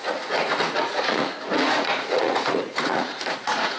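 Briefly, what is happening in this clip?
Irregular clicks, knocks and rustling of hands handling parts inside a model jet's fuselage.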